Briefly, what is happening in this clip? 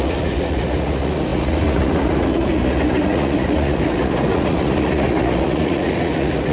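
Freight cars rolling past at close range, steel wheels rumbling and clacking over the rail joints.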